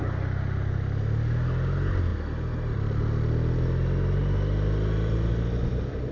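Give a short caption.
BMW R1200RT boxer-twin engine accelerating from the rider's seat.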